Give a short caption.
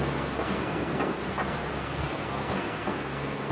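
White Pass and Yukon Route narrow-gauge passenger train heard from on board, a steady rumble of the cars rolling on the track. Scattered clacks come from the wheels over rail joints, with a couple of brief faint high squeals.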